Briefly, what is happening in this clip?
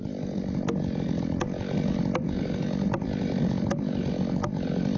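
Stihl MS661 two-stroke chainsaw cutting into the trunk of a white fir, its engine pitch rising and falling under load.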